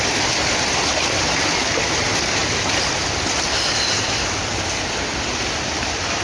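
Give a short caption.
Steady rain falling on a flooded, muddy yard: an even hiss with a few small ticks of drops.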